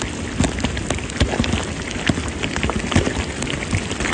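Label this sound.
molten lead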